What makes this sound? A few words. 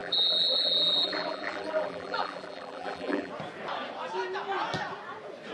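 whistle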